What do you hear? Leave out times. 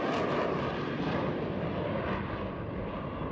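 Two CF-18 Hornet fighter jets flying past, the noise of their twin General Electric F404 turbofans loud and steady with a sweeping, swirling tone.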